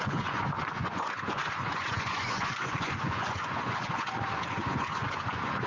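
Wind buffeting the microphone held out of the window of a moving bus, in uneven low gusts over the steady rush of the bus's engine and tyres at highway speed.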